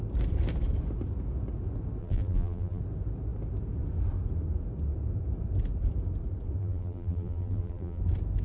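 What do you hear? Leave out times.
Steady low road and engine rumble inside the cabin of a moving Toyota HiAce van, with a few light clicks.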